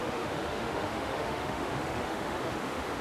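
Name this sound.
river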